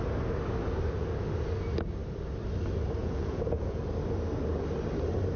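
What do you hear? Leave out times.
Steady wind rush on the microphone of a bicycle-mounted camera while riding, over a low road rumble and the noise of city traffic.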